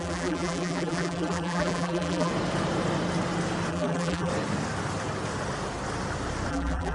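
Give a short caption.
Fountain water splashing steadily, with a vehicle engine running low underneath.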